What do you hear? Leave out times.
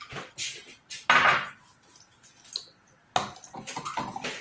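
A child slurping and chewing noodles, with a plastic utensil clicking and scraping against the bowl.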